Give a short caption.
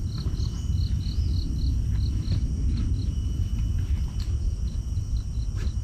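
Rainforest insects: a steady high-pitched drone at several pitches.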